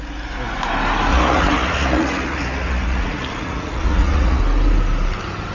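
Toyota GT86's naturally aspirated 2.0-litre flat-four boxer engine, with aftermarket extractor headers, running at low revs as the car is driven onto the dyno: a steady low rumble that grows louder about three and a half seconds in.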